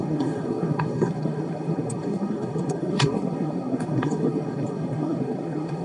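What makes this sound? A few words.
model parts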